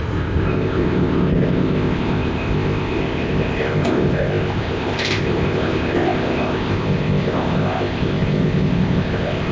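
Steady low drone of a passenger ferry's engines under a constant rush of noise on the open deck, with a metal door latch clicking open at the start.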